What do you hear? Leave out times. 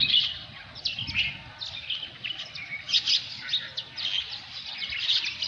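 Several small birds chirping in the trees, a steady stream of quick, short calls overlapping one another, over a faint low hum.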